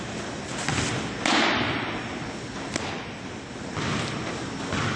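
Softball fastball smacking into a catcher's leather mitt about one and a half seconds in, with a long echo in the indoor hall. A light click comes just before it, and a sharper snap about three seconds in as the returned ball is caught in the pitcher's glove.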